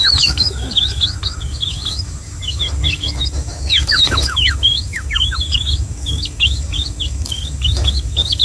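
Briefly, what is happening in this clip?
Small birds chirping and twittering steadily in the background, with a few sharp clicks scattered through and a low rumble underneath.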